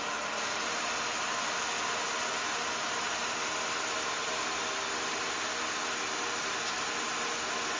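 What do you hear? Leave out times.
1943 Monarch 10EE lathe running under its motor-generator drive.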